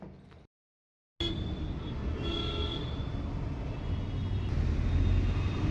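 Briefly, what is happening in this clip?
Busy road traffic.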